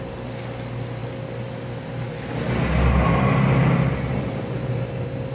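Steady low room hum; about two and a half seconds in, a low rumble swells up and fades away again over about two seconds.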